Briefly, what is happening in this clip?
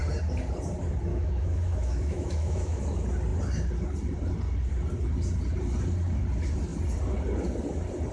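Steady low rumble of a moving passenger train, heard from inside the carriage.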